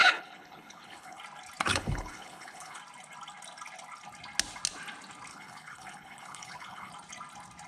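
A 19.2-volt cordless drill whirs in a short trigger burst and winds down in the first half second. Then comes a faint steady hiss, with a dull knock about two seconds in and a sharp click near five seconds as the drill and the opened plow solenoid box are handled.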